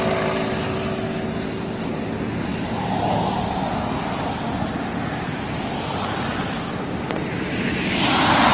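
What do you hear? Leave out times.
Road traffic passing on a highway, vehicles going by one after another.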